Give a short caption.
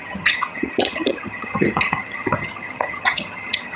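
Rain dripping and tapping irregularly on a nearby surface.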